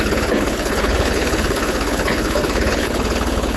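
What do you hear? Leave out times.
New Holland 3630 tractor's three-cylinder diesel engine running steadily under load while pulling a mounted reversible mouldboard plough through the soil.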